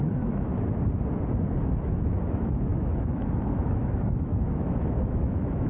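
Airflow buffeting the camera's microphone during parachute canopy flight: a steady, low rush of wind noise.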